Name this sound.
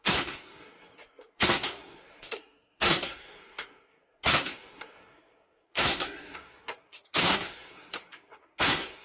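rifle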